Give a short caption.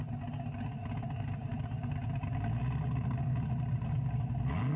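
Modified 6.0-litre V8 of a 1999 Camaro SS accelerating up through the gears and passing by, its pitch falling as it goes.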